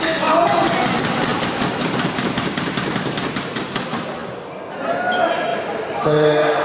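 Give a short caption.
Badminton doubles play on an indoor court.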